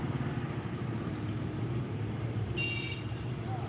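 Car cabin noise while driving: a steady low rumble of engine and road. A brief high-pitched tone sounds about two and a half seconds in.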